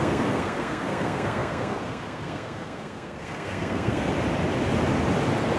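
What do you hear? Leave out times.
Ocean surf breaking on a shore.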